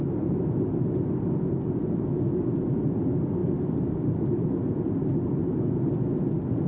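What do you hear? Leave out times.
Steady low roar inside the cabin of a Boeing 737-800 in flight: engine and airflow noise heard from a window seat over the wing.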